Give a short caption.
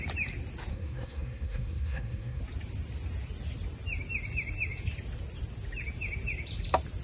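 Steady high-pitched chorus of crickets.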